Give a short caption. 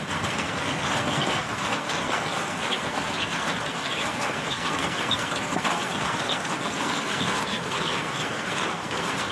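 A brood of young chicks peeping without pause, many short high cheeps overlapping one another, with a few sharp clicks here and there.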